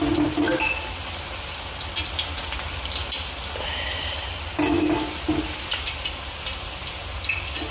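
Unniyappam frying in hot oil in a multi-hollow appam pan, a soft steady sizzle, with steel tongs clicking and knocking against the pan and a wire strainer several times as the fried balls are lifted out.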